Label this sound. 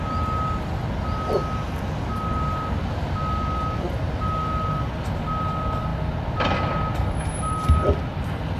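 reversing alarm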